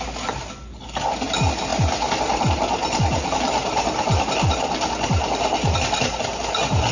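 Wire whisk beating egg yolks and sugar in a glass bowl by hand, a steady rhythmic scraping at about two strokes a second that starts about half a second in.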